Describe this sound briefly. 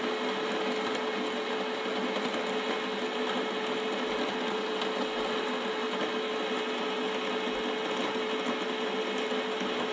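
Wug2-83A coffee grinder's motor running its 83 mm flat burrs at a steady speed of about 360 rpm, a constant whirring hum with a clear steady tone that does not change.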